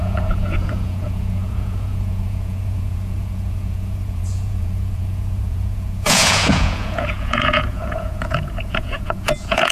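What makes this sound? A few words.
rifle shot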